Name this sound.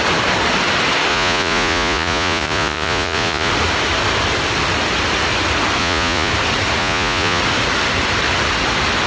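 waterfall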